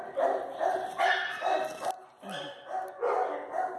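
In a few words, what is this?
dog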